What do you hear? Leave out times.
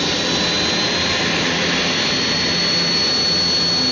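Avro RJ100's Honeywell LF507 turbofans starting up.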